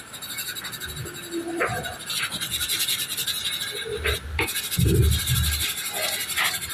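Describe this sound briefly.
Coloured pencil scratching faintly on paper in quick back-and-forth shading strokes.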